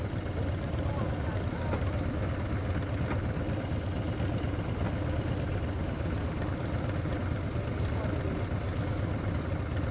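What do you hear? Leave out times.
Motorcycles idling at a standstill, the BMW R1200RT's boxer twin among them: a steady low hum throughout.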